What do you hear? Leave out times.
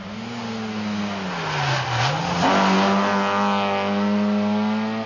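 Rally car engines revving hard as the cars pass one after another, the first a Citroën Saxo: the engine note dips and climbs with braking and gear changes.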